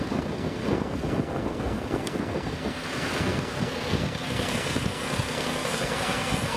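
Garbage truck's diesel engine idling steadily, a continuous low rumble.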